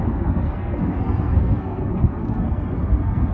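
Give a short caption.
Steady rumbling background noise, heaviest in the low end, with no distinct events.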